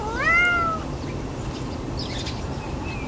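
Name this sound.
cat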